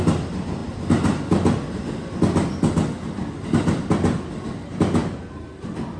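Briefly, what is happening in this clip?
A JR West 223 series electric train departs and runs past, its wheels clattering over rail joints in repeated groups of sharp knocks over a steady rumble. The knocks come closer together as it gathers speed.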